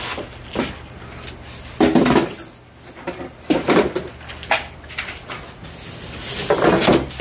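A metal pan clattering and scraping as it is handled and set on a kettle grill. There are several separate knocks and rattles, the loudest about two seconds in and again near the end.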